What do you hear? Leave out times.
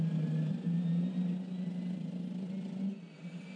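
Rolls-Royce Marine Spey gas turbine running in a test cell, its whine rising in pitch as the spool accelerates.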